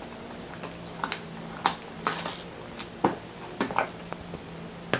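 Metal spoon stirring tomato purée and bread chunks in a plastic jug, with a few short sharp clicks as the spoon knocks against the jug's side.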